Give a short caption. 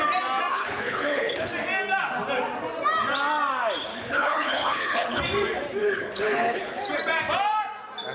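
A basketball being dribbled and bouncing on a hardwood gym floor, many single thuds through the whole stretch, in a reverberant hall with voices calling out over it.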